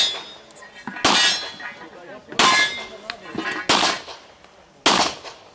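Five pistol shots, evenly spaced about 1.3 seconds apart, each followed by a ringing tail. Steel popper targets clang and fall as they are hit.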